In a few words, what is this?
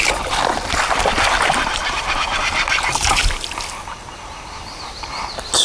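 water splashing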